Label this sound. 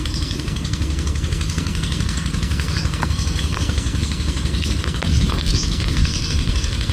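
birds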